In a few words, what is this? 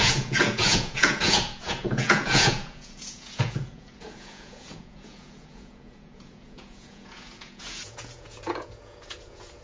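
card scraper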